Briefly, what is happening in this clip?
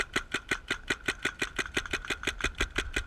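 Heavy, irregular thumps of running.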